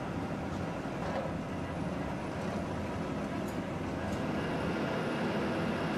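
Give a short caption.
Steady loud din of ceramics-factory machinery running.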